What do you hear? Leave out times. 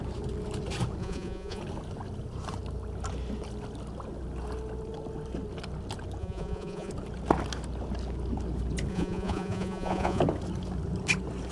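Steady low hum of a boat's idling motors with wind and water noise, and scattered small clicks and taps as squid bait is handled and hooked on a fishing rig.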